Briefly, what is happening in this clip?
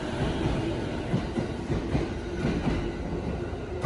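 A JR 209-series electric commuter train pulling out along the platform. Its traction motors whine with a slowly rising pitch, the wheels squeal, and the wheels clack over the rail joints.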